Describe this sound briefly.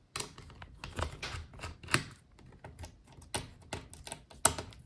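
Small screwdriver taking out laptop motherboard screws: scattered light clicks and taps of the bit, screws and tools against the plastic chassis and board.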